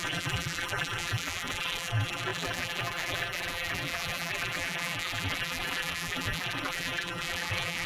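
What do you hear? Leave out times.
Whole sardines frying in hot oil in a pan: a steady sizzle with fine crackles and pops throughout. The oil is still sizzling hard, which by the cook's own rule means the fish are not yet cooked through.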